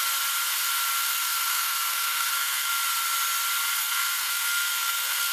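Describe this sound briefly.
Jobsite table saw running steadily with a high motor whine while ripping a plywood panel to size.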